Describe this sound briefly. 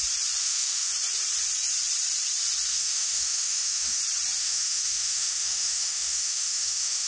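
Swai fish fillets frying in olive oil and butter in a skillet.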